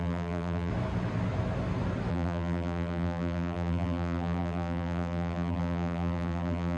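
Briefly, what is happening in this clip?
A low hum with a couple of sharp clicks.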